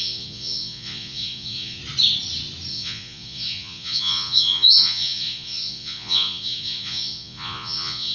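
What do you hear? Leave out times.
Caged double-collared seedeater (coleiro) giving a scattered run of short, high chip notes as it moves about its cage.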